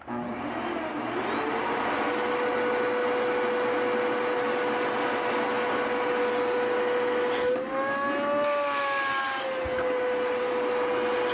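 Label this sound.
vacuum cleaner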